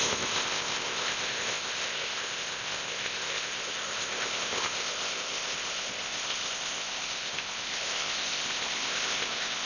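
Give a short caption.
Steady sizzle of tomato-onion masala cooking in a large iron wok as raw seer fish pieces are added.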